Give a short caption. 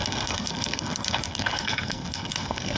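Small campfire of dry grass and twig kindling crackling, with many irregular sharp pops as the newly lit kindling catches.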